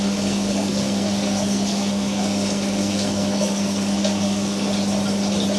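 A marine reef aquarium's pumps humming steadily over an even hiss of circulating water.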